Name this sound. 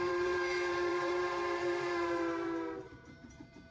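steam whistle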